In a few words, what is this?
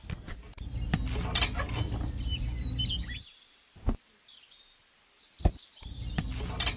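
motor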